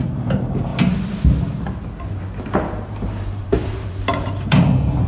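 Light clicks and knocks, about seven spread over a few seconds, from an electric oven's metal racks, tray and glass door being handled, over a low steady hum.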